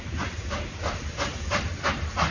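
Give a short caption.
Steam locomotive working under steam, its exhaust beating in a rapid, even chuff with a steady hiss of steam.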